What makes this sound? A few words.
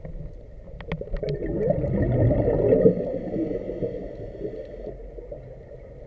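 scuba bubbles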